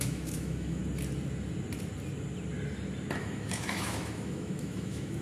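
Sporadic soft clicks and brief rustles of hands peeling and handling small vegetables over a steel colander.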